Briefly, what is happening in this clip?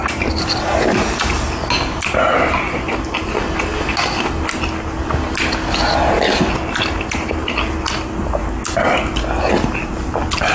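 Close-miked eating: chewing and mouth sounds, with spoon and chopsticks clicking against bowls.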